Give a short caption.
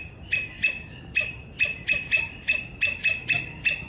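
Three-striped palm squirrel calling.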